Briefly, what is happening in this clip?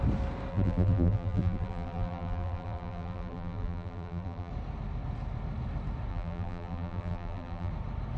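John Deere tractor's diesel engine running steadily.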